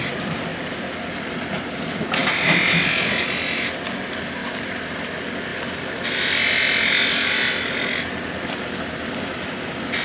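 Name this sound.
power tool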